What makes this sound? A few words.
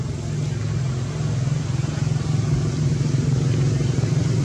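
vehicle engine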